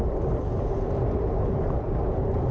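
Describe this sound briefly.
Wind rushing over the microphone of a bike-mounted action camera on a moving road bike.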